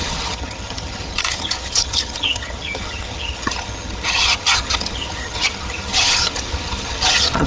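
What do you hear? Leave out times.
Green mango being peeled with a knife: a run of short scraping strokes of the blade across the skin.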